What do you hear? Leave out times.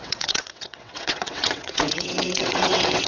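Plastic packaging crinkling and crackling in quick, irregular clicks as hands work to free an accessory bag taped to it.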